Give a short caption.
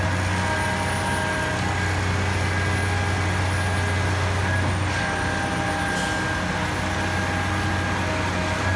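Truck-mounted Putzmeister 38-metre concrete boom pump running under load.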